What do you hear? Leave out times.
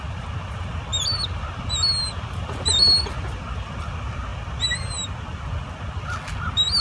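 Ring-billed gulls calling while they squabble over food: short, high-pitched calls repeated in quick clusters, over a steady low rumble.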